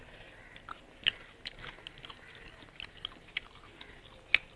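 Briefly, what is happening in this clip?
Eating by hand: irregular short clicks and smacks of chewing, mixed with fingers working rice and prawn curry on a metal plate.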